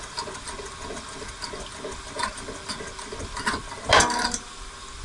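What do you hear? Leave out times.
Toy steam engine running on steam.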